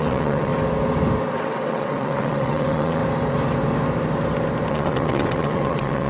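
Steady engine hum holding several even tones. Its deepest rumble drops away about a second in, and a few faint ticks come near the end.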